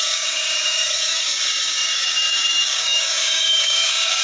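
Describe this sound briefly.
Washing-machine electric motor running at high speed: a steady whine with several whistling tones, the noise of its dry bearings, which the owner sets out to cure by oiling them.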